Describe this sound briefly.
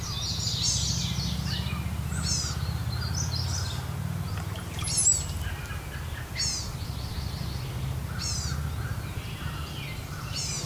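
Blue-gray gnatcatchers and brown-headed cowbirds calling: many short, thin, high calls and bursts of chatter, repeated throughout. These are the gnatcatchers' alarm calls in defence of their nest against the cowbirds.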